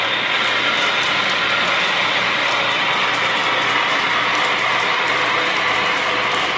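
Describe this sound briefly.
HO-scale model trains running on the layout's track: a steady whir of small motors and metal wheels rolling on rail, with faint scattered ticks.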